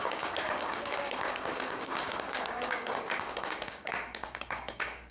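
A small audience clapping in applause, dense at first and thinning out to scattered claps near the end.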